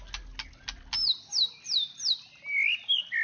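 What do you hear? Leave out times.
White-rumped shama singing loudly and without a break.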